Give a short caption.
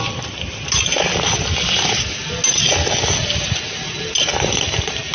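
A spatula stirring and scraping in an aluminium kadai of boiling curry with fried fish-roe fritters, the gravy bubbling.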